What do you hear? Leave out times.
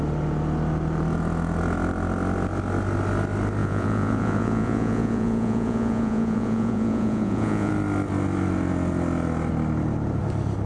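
A 2012 KTM 690 Duke's single-cylinder engine under way, its note rising and falling several times as the rider accelerates and eases off through the bends, over a steady rush of wind noise.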